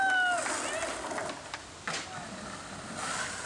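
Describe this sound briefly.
Skateboard wheels rolling over rough concrete.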